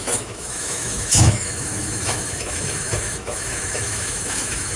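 A gas stove burner being lit: one sharp ignition click about one and a half seconds in, then a faint steady hiss.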